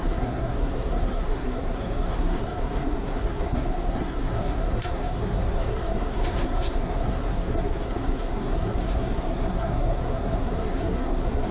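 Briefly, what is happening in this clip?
Cabin sound of a 2014 Ford Boss 302S's V8 and driveline at a steady highway cruise.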